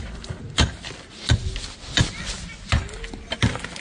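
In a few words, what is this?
knocking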